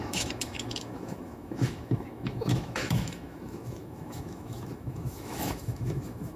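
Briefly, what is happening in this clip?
Irregular plastic clicks and knocks from a Nissan Tiida's glovebox being fitted back and shut.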